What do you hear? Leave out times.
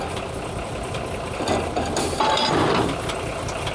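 Engine of a 15-inch-gauge miniature diesel-outline locomotive running steadily as it approaches.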